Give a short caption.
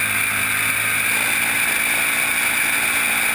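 Racing kart engine running hard, loud and continuous, heard from the driver's seat of a caged champ kart.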